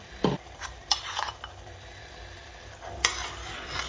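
A metal utensil stirring in a stainless steel saucepan on the stove, with a dull knock about half a second in and several sharp clinks of metal on the pot.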